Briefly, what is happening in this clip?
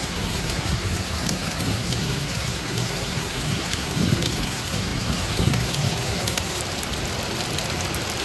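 Steady rain falling, with scattered sharp drop ticks over an even hiss.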